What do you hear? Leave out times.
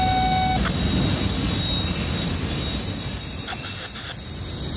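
Autorack freight cars rolling past, a steady rumble and rattle of steel wheels on the rail.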